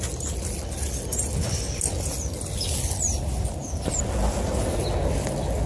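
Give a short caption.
Outdoor walking ambience.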